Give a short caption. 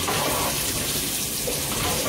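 Bacon sizzling in a frying pan: a low, steady hiss with a few small pops.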